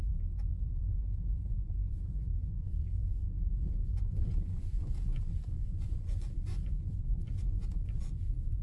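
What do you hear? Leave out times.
A car driving slowly on a rough village road, heard from inside: a steady low rumble of engine and tyres.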